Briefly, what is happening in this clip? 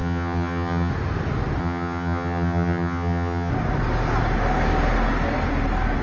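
Steady road traffic noise from cars and motorcycles driving through an underpass: a dense, continuous rumble of engines and tyres.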